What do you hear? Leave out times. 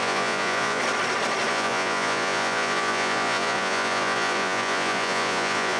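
Giddings & Lewis horizontal boring mill running steadily, a continuous machine hum with a steady gear whine, while its spindle head carries a dial indicator along a machined face.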